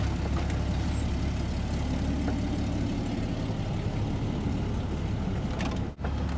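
Car engine running, heard from inside the cabin as a steady low hum, with a few light clicks. All sound cuts out for an instant about six seconds in.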